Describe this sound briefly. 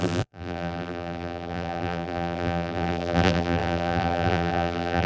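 Motorboat's engine running at speed with water rushing past the hull.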